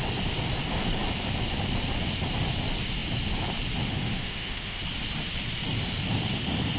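Portable camp stove burner running with a steady rushing hiss under a pot, with a few faint clicks of cookware.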